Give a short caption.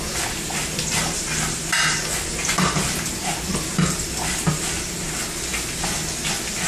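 Metal tongs clicking and scraping against a small stovetop grill rack as dried chiles are turned over and over while they toast.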